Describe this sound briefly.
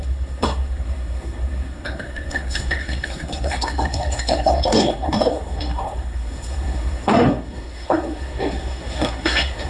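Scattered clinks and knocks of dishes and glassware.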